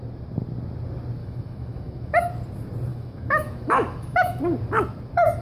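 Pug puppy yipping: a string of about six short, high-pitched yips, each falling in pitch, starting about two seconds in. It is a baby pug's thin, immature bark as he finds his voice.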